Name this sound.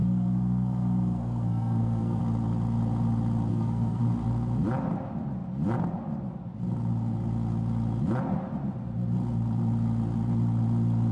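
car engine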